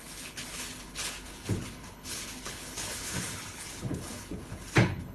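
Handling noise from packaging and record sleeves: rustling with a few soft knocks, and a sharp click about five seconds in.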